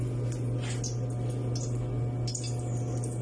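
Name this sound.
cookware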